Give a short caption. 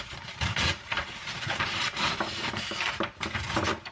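Wrapping paper rustling and crinkling as a sheet is lifted and folded over a box, with a dense run of irregular crackles.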